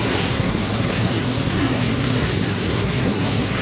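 Felt chalkboard eraser wiping across a chalkboard in repeated faint strokes, a few a second.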